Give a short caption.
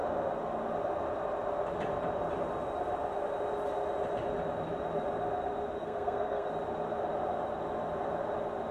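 Singapore MRT train running, heard from inside the carriage: a steady drone of motors and wheels on the rails, with a few faint clicks now and then.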